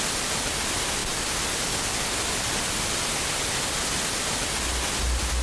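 Television/VHS static hiss: loud, even noise with no tone in it, as from a set with no signal. Heavy low thumps come in during the last second.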